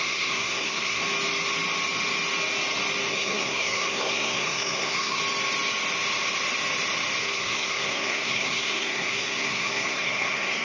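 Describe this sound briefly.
Granite curbstone chamfering machine running with water: a loud, steady, high whine and hiss from its motors and grinding heads, with a faint steady hum beneath.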